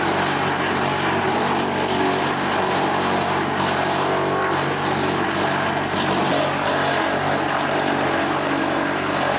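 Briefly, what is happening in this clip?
Skorpion 500EB stationary drum wood chipper running under load, a steady machine drone with a dense rushing noise as wood chips pour from the discharge.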